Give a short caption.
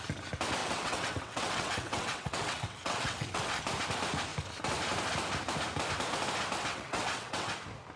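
A Black Cat 'Salute to Service' 170-shot consumer firework cake firing.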